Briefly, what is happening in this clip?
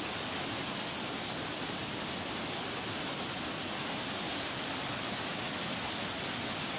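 Waterfall pouring over a wide rock ledge into whitewater, with the fast river running on below it: a loud, steady rush of water.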